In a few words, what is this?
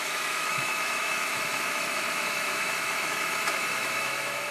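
whir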